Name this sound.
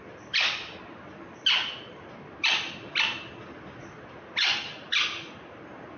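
parakeet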